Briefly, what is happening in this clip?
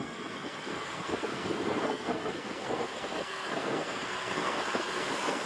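Farm tractor's diesel engine working under heavy load as it hauls a loaded trailer through deep mud, with wind buffeting the microphone.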